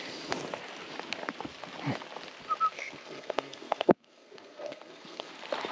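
Footsteps pushing through dry scrub and leaf litter: an irregular run of crackles and twig snaps, with one sharp snap about three and a half seconds in.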